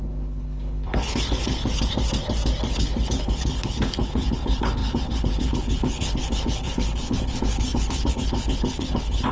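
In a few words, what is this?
sandpaper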